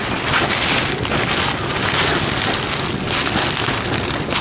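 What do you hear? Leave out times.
Plastic crinkling and rustling with small crackles, from disposable plastic gloves handling raw lamb ribs as marinade is rubbed in.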